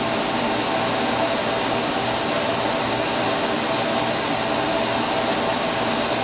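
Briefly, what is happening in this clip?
Steady fan whir with a few faint, even hum tones underneath, unchanging throughout.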